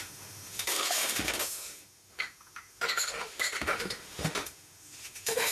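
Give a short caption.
Dishes, glass bowls and spoons clinking and clattering against each other and the stainless steel sink as they are washed and moved about, with tap water running in the latter part.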